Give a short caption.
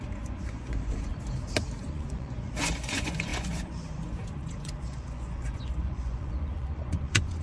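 Burrito eating: chewing and mouth sounds.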